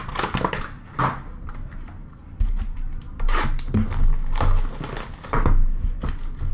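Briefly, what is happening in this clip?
Trading cards and foil pack wrappers being handled: repeated crinkling and rustling mixed with sharp clicks.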